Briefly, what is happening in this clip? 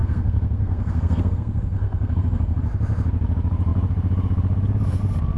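Honda Transalp 600's V-twin engine running as the motorcycle is ridden off-road, the revs rising and falling a few times, with occasional knocks.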